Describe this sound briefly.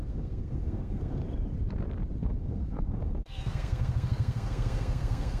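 Royal Enfield Classic 350's single-cylinder engine running steadily as the motorcycle rides along, with road and wind noise. The sound changes abruptly at several cuts.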